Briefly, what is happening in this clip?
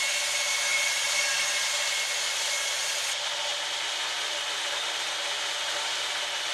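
Sawmill band saw running steadily and ripping long timber boards lengthwise. The hissing cutting noise.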